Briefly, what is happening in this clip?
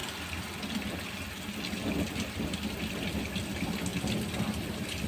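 Heavy summer rain pouring steadily, with many close drops tapping and a low rumble underneath.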